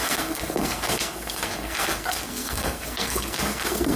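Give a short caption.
Puppies' claws clicking and pattering on a wooden floor as they scramble about.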